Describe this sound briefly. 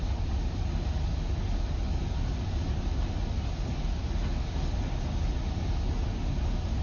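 Steady rumble and hiss of steam locomotive Southern 4501, a 2-8-2 Mikado, heard from inside its cab while it runs.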